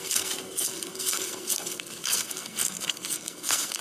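Fixed-blade knife carving down into a hard, dead wooden stick: a run of short scraping cuts, about two a second, with one sharper snap near the end.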